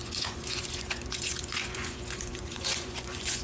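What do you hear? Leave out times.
Clear plastic wrapping crinkling and crackling as it is pulled off a small plastic rhinestone case. Scattered clicks and taps come from the case being handled.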